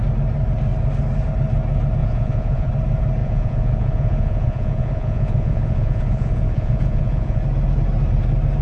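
Truck engine idling, a steady low drone heard from inside the cab, with a faint steady whine above it.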